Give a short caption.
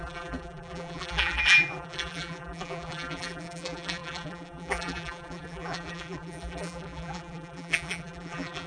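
Chopped green chillies, peanuts and spices being tipped into a stainless-steel mixer-grinder jar, with scattered light clinks and taps against the metal.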